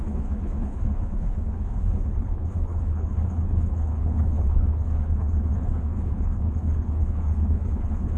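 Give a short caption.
Steady low road and tyre rumble inside the cab of a 2020 GMC Sierra 1500 AT4 pickup cruising at highway speed.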